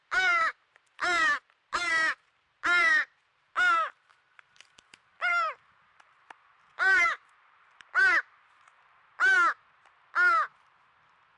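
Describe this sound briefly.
A fledgling American crow's begging calls.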